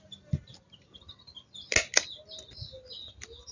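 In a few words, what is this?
stapler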